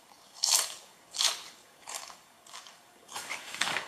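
Close-up crunchy chewing of Doritos tortilla chips with a mouthful of macaroni salad, a crisp crunch about every two-thirds of a second, the last one longer.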